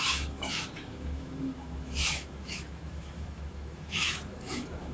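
Ribbon mixer's 400 W single-phase gear motor running under load with wet sand in the drum, a steady low hum. A few short hissing, breath-like sounds come and go over it.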